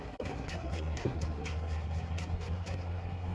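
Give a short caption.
Fresh concrete compacted in a cylinder test mould with a tamping rod.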